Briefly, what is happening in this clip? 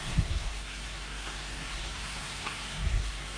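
Boerewors sausage frying in olive oil in a pan, a steady sizzling hiss. A few soft knocks and taps come as bread rolls are handled on plates.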